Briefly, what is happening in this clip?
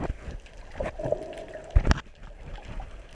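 Muffled underwater sound heard through a GoPro's waterproof housing.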